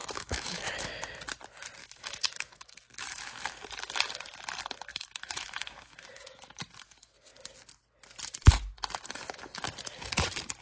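Upper Deck hockey card pack being torn open by hand, its wrapper crinkling and rustling in irregular bursts, with one dull knock about eight seconds in.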